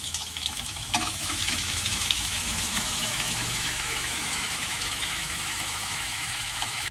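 Cooked greens and beans frying in hot oil with onions in a steel kadai. The sizzling grows louder about a second in as they land in the oil, and the spoon stirs through it. The sizzle cuts off sharply near the end.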